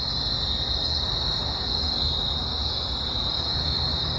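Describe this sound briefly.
Steady, high-pitched chorus of crickets, unbroken throughout, over a faint low rumble.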